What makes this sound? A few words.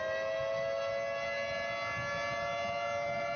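warning siren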